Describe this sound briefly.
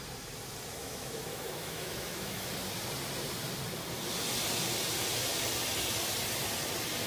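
High-pressure water jets of a touchless car wash spraying the car, heard from inside the cabin.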